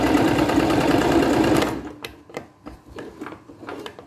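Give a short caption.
Brother PX-110 electric sewing machine stitching through fabric.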